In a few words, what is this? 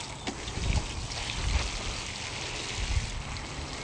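watering can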